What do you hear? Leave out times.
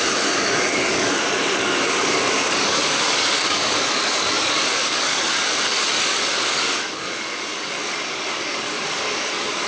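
Handheld hair dryer blowing steadily, its rush of air growing louder and softer as it is swept over the hair.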